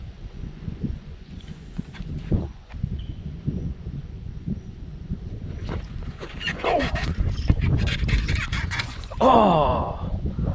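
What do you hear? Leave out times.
Wind rumbling on the microphone, uneven and low.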